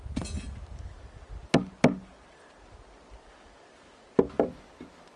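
A wood chisel set in a saw kerf in a timber beam, struck four times in two quick pairs of sharp knocks about two and a half seconds apart. Near the end there is a short scrape as the chisel is laid down on the wood.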